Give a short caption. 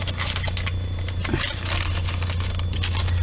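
Light plastic rustling and small clicks as bags of diamond-painting drills are handled, over a steady low hum.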